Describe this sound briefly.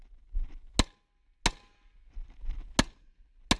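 Gunshots from a firearm fired in quick pairs: eight sharp shots.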